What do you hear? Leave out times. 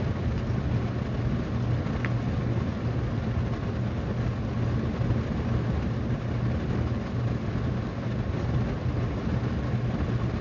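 Steady rush of air at a register of a Miller packaged air conditioner, with a low hum from its blower.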